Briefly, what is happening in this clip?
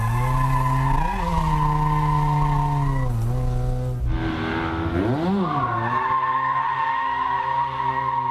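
Drifting car: engine revving up and down several times with a sustained tyre squeal. In the first part it is the Mazda RX7's two-rotor rotary engine, heard from inside the car.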